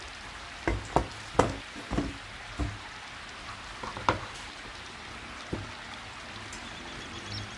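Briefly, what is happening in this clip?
Kitchen prep sounds of a knife and pumpkin pieces handled on a wooden cutting board.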